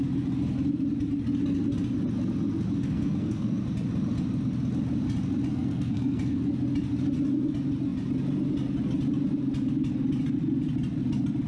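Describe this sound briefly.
Buick 3.8-litre V6 from a VN/VP Commodore running at a steady idle, just fired up out of the car with no exhaust fitted past the bare manifolds.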